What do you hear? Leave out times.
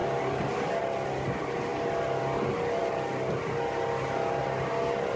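Motorboat engine running steadily at speed, a constant drone with no change in pitch, over a steady rush of wind and water as the hull crosses choppy water.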